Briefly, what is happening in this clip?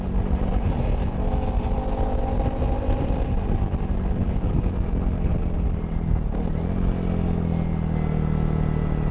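Honda CRF300L's single-cylinder engine running under riding, its pitch rising and falling several times as it accelerates and eases off, with short breaks where gears change.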